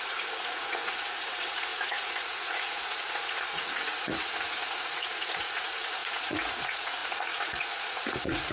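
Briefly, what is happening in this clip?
Plantain slices deep-frying in hot oil, a steady sizzle with small pops.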